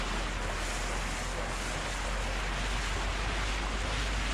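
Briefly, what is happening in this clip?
Steady rush of wind and road noise on a microphone mounted on the outside of a slowly moving 4x4: tyres rolling over wet gravel and mud under a low engine rumble.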